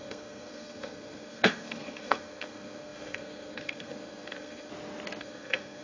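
Irregular light metallic clicks and knocks from a hand tool working on a wheelbarrow's handle fittings, with sharper knocks a little under one and a half seconds in and near the end.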